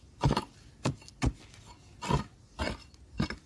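A hand digging tool striking dry, stony soil in a run of about eight sharp, uneven strikes, roughly two a second.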